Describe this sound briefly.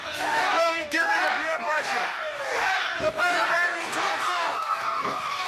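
Spectators shouting and yelling, several raised voices overlapping, some held in long falling yells, as a figure-four leglock submission is applied.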